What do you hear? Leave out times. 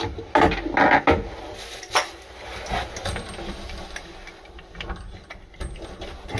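Plumbing fittings and tools being handled and tightened: irregular clicks, knocks and rattles.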